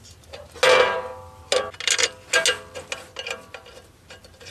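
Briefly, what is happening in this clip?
Steel parts of a McLeod RXT dual-disc clutch being handled and fitted on the flywheel.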